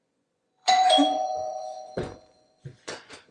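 Doorbell chime: two notes struck in quick succession, ringing and fading over about a second and a half. A sharp click and a few soft thuds follow.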